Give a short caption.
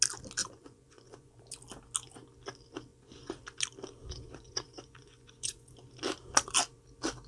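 A person chewing mouthfuls of crisp raw vegetables and fruit close to the microphone.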